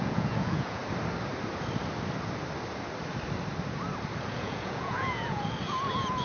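Wind rumbling on the microphone over steady surf, with thin whistled bird calls that waver and fall in pitch joining from about halfway, and a quick run of repeated higher chattering notes near the end.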